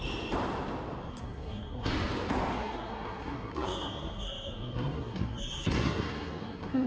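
Squash rally: the ball cracks off racket and walls, with the loudest hit about five and a half seconds in. Court shoes squeak briefly several times between the hits.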